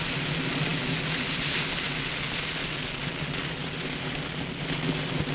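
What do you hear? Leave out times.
Freshly lit backfire crackling steadily as it burns through dry brush and twigs, a dense patter of fine crackles over a faint steady low hum.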